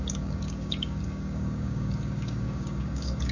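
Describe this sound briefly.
Marinade poured from a glass measuring cup over slabs of tofu in a glass baking dish, with a few faint drips and light clicks, over a steady low hum.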